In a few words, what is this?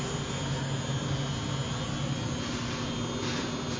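machine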